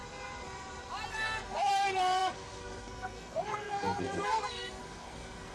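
Car horns honking in long, steady blasts from a passing line of cars, with loud shouts from people about two seconds in and again near the four-second mark.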